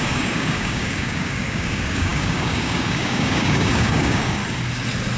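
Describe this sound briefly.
Small waves washing up and drawing back over sand right at the water's edge.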